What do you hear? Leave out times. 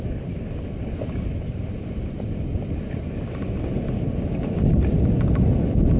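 Wind buffeting a GoPro's microphone during a downhill ski run, a loud low rumble mixed with skis scraping over snow.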